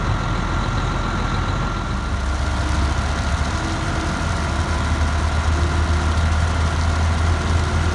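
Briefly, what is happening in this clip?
Sewer vacuum truck's diesel engine running steadily with a low drone.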